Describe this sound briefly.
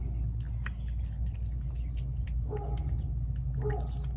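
A cat chewing wet canned cat food from a plate, with many small wet clicks. Four short pitched calls sound over it.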